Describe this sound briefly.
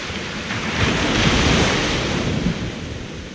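A few knocks and clatters.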